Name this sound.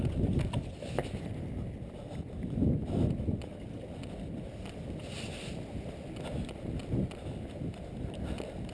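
footsteps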